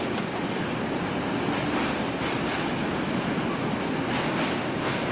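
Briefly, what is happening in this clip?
Freight train of covered bogie hopper wagons rolling past at steady speed: a continuous rumble of wheels on rail.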